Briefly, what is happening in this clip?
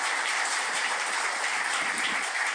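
Audience applauding steadily as a speaker is welcomed on stage.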